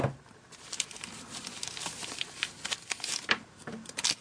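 Rustling and crinkling of a cloth drawstring sunglasses pouch as a pair of sunglasses is slid out of it, with a knock just after the start and many small clicks and taps.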